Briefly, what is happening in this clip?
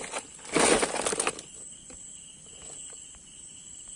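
Night insects trill steadily at two high pitches. Over them come two bouts of loud rustling and knocking.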